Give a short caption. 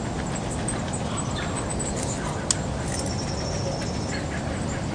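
Outdoor park ambience.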